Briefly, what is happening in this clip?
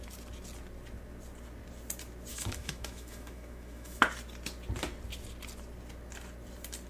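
Trading cards and their plastic and foil packaging being handled on a table: scattered light taps, slides and rustles.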